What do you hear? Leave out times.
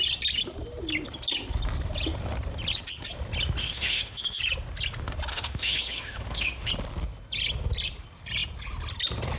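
A flock of budgerigars chattering and chirping without a break, with wings flapping at times.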